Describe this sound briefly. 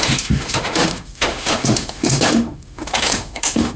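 Irregular clicks, knocks and rustling of hardware being handled inside a desktop PC case as a liquid cooler's fan-mounted radiator is worked into place.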